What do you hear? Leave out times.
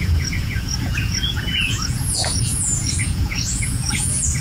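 Wild birds chirping and calling in a forest, short scattered chirps and sweeping notes, ending in a quick run of evenly repeated chirps.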